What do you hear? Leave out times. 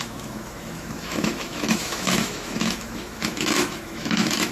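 Crunching of dried shiitake mushroom slices.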